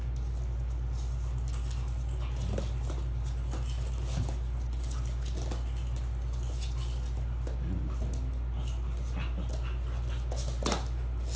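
Two small dogs playing on a wooden floor: scattered clicks and scuffles of paws and claws, with one sharper, louder sound near the end, over a steady low hum.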